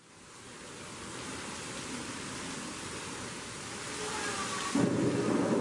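Simulated rainstorm: artificial rain hisses in, building over the first second, then a loud, low thunder rumble starts suddenly about five seconds in.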